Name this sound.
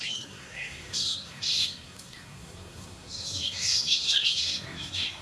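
bird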